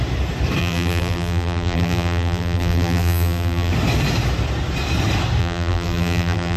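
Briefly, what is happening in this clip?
Norfolk Southern diesel-electric freight train passing with its intermodal trailer and container cars.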